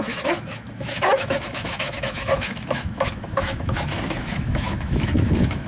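Metal hand scraper scraping hardened foamed gum rosin off a freshly paraffin-dipped wooden hive box, in quick, irregular strokes.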